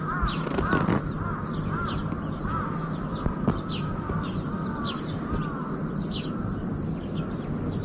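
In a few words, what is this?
crow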